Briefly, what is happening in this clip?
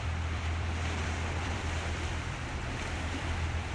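Low, steady drone of boat engines across the water, with an even hiss of waves and wind over it.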